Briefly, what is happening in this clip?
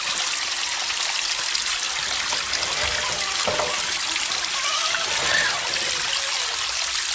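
Small stream trickling and splattering over rock ledges, a steady hiss of running water.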